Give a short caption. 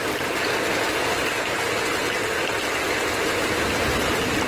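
Heavy rain drumming steadily on a tin roof, with water running off the eaves, and now and then a low rumble underneath.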